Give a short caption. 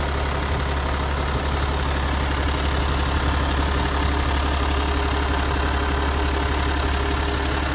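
Cummins ISX straight-six diesel in a Kenworth W900 tractor, just started and running at a steady idle.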